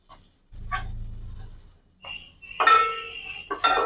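A metal ladle knocking and scraping against a wide aluminium frying pan, ringing after each strike, twice in the second half, the first the loudest. A brief low hum comes about a second in.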